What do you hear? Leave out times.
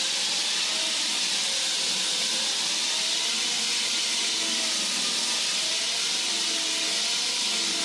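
Hydraulic diamond wall saw cutting reinforced concrete: a loud, steady cutting hiss with a whine that wavers up and down in pitch.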